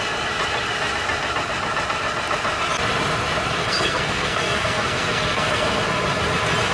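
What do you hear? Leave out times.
Shantui crawler bulldozer's diesel engine running while its steel tracks clatter as it pushes soil.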